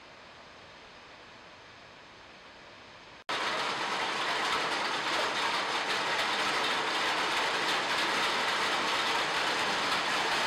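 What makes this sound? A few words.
hail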